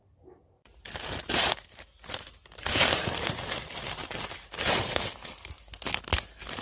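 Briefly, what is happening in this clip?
Frost and thin ice being scraped off a car's surface with a scraper blade.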